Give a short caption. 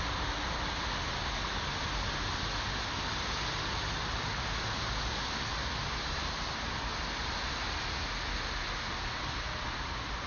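Steady road traffic noise of cars driving along a multi-lane road, a continuous wash of tyre and engine sound.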